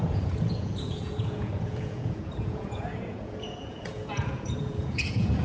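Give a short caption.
Indoor sports-hall sound from badminton: sports shoes squeaking on a wooden court floor and footsteps.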